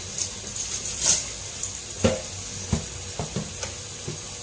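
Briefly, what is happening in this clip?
Water running from a kitchen tap in two long stretches, with scattered clinks and knocks of dishes and utensils in between.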